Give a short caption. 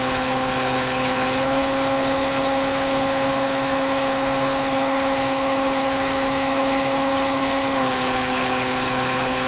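Electric motor and propeller of a Skywalker FPV plane running steadily under power, a whine of several tones together.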